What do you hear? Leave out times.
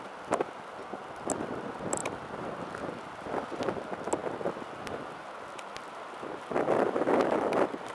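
Outdoor street noise with wind on the microphone, swelling and easing in gusts, and scattered sharp clicks.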